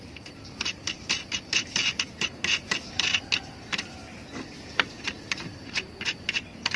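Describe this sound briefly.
Rapid small clicks and taps from a handmade wooden spear-gun grip and trigger part being handled and worked in the hands.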